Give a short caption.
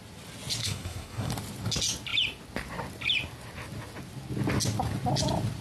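Roosters clucking low while pecking and scuffling at a food bowl, with irregular sharp clicks and a few short, high chirps.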